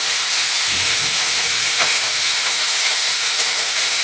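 Chicken pieces sizzling steadily in hot oil in a skillet as they brown for brown stew chicken.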